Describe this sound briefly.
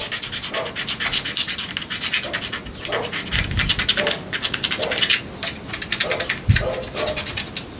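A knife blade scraping grime off a Ford Sierra five-speed gearbox casing by hand, in quick repeated strokes with short pauses.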